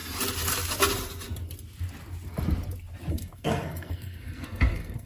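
Wood fire burning in the firebox of a wood-fired hot water tank, with irregular crackles and rustling, and a dull knock about four and a half seconds in.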